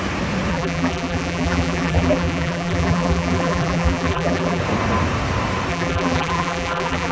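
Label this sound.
diesel locomotive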